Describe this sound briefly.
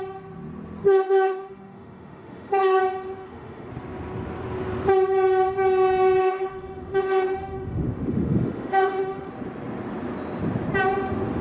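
Horn of the KA Perintis Bathara Kresna train sounding again and again as it runs past on a street-running track.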